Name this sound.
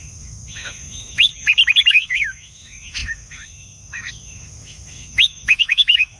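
bulbul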